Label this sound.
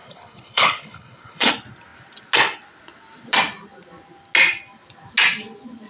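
kiss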